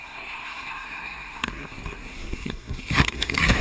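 Motorized surfboard running across the water with a steady rush of wind and spray. About three seconds in it gives way to loud, churning splashing as the rider wipes out and the board goes under.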